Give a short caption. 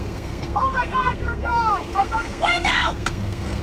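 Indistinct voices talking now and then over the steady low hum of a motorboat engine, with wind and water noise.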